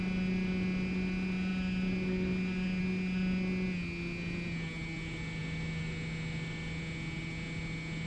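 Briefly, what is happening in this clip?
Electric motor and propeller of a Slowstick model plane heard from on board in flight.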